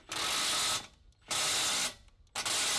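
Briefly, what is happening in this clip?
Cordless drill run in about seven short, loud bursts, drilling holes through an aluminium flatbed sill into the truck frame. Before the drilling starts there are only faint clicks of handling.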